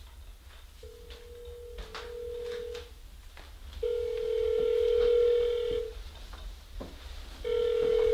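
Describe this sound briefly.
Telephone ringback tone of an outgoing call ringing at the other end.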